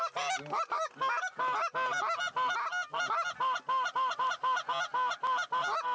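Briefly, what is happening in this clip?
Canada goose calling.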